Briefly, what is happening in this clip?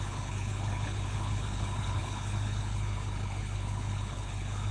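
A 1965 Ford Mustang's 289 V8, fitted with an RV cam and glass-pack mufflers, idling steadily while warm.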